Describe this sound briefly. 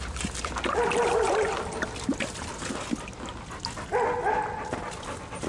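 A Doberman messily lapping and splashing water from a plastic wheelbarrow: a run of wet slaps and splashes.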